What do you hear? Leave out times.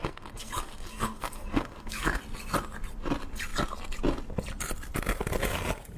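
Close-miked chewing of a mouthful of frosty crushed ice: a dense, continuous run of crisp crunches and crackles.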